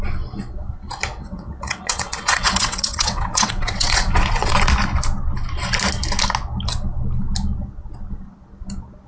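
Foil wrapper of a Pokémon card booster pack crinkling and crackling as hands handle it and work at tearing it open, densest through the middle, thinning to a few scattered clicks near the end.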